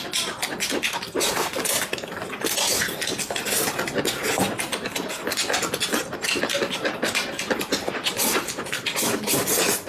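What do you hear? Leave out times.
Two people eating noodles with chopsticks: irregular slurping, chewing and lip-smacking, with small clicks of chopsticks against porcelain bowls.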